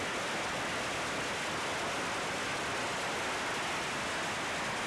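A 100,000-shot string of Chinese firecrackers going off in one continuous, very loud crackle, the bangs so rapid that they merge into a steady wall of noise.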